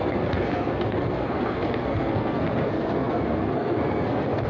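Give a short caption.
1/8th-scale ride-on miniature train rolling along its track: a steady clatter of small steel wheels on the rails, with occasional faint clicks.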